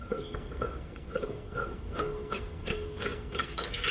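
Light metallic clicks, about two to three a second, as a hand tool works the bolts of an old Ford brake master cylinder; the cylinder's metal reservoir rings briefly after each click.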